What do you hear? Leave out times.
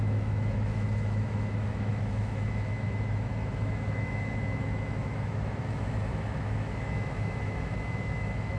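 Case IH 7230 Axial-Flow combine harvester running steadily while harvesting barley.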